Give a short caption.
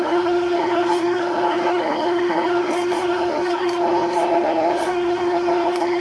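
Simulated CNC lathe machining sound from a lathe simulator.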